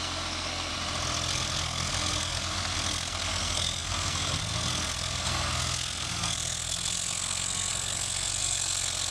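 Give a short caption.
Tractor diesel engines, a Swaraj 855 FE and a John Deere 5050D, running loudly under heavy load as the tractors work in deep mud. The engine note changes pitch several times.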